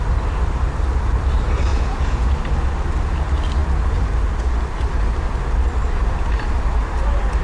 Brno, Lužánky - park ambience
11:33 Brno, Lužánky
(remote microphone: AOM5024/ IQAudio/ RasPi2)
Jihomoravský kraj, Jihovýchod, Česko, 29 September 2021, ~12:00